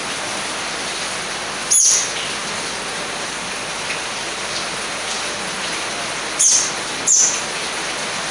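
Three short, high-pitched chirps over a steady hiss: one about two seconds in, then two close together near the end.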